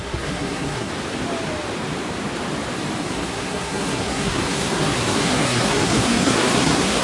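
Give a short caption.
Ocean surf breaking and washing up the beach.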